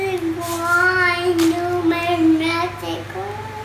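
A young child singing one long drawn-out note, the pitch sagging a little in the middle and coming back up near the end, over a steady low hum.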